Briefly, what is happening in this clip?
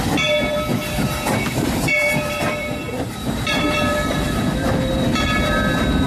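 Steam locomotive pulling away with its train.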